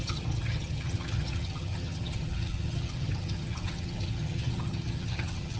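Food frying in pans on a stove: steady sizzling with light crackles.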